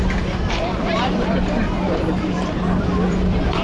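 A pitched ball smacks once into the catcher's mitt near the end, a single sharp pop. Under it are faint, distant voices from players and spectators and a low steady hum.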